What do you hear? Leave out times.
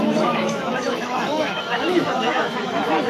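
Crowd chatter: many people talking at once in overlapping voices, close by.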